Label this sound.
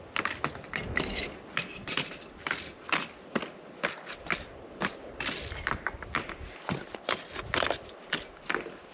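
rocks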